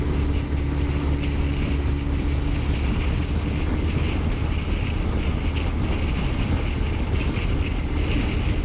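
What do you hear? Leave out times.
Honda CBR1100XX Blackbird's inline-four engine running at a steady pitch while the motorcycle is ridden, with some wind noise on the microphone.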